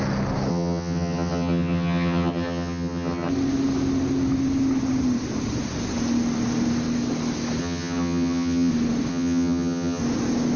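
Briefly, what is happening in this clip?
Jet ski engine running at speed, a steady droning note with wind on the microphone.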